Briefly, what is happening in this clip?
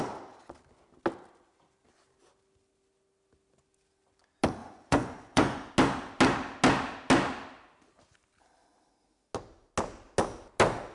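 A hammer drives Onduline roofing nails through a corrugated roofing sheet into timber. The blows come in three runs of several quick strikes, each blow with a short ring, separated by pauses.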